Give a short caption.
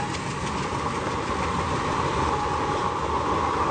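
Passenger train headed by two diesel locomotives passing at speed.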